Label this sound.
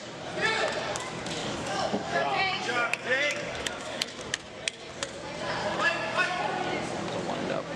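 whistle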